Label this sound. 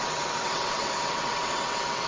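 milling machine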